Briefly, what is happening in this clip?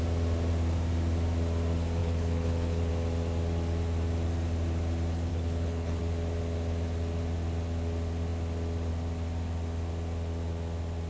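Twin-turboprop ATR airliner's engines and six-bladed propellers droning at high power as it rolls down the runway away from the listener, a steady deep hum with a buzzing overtone.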